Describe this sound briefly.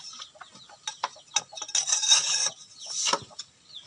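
Steel wrench and pipe extension bar working the mounting bolts of an excavator's lower track roller: irregular metal scraping and rasping with a few sharp clanks.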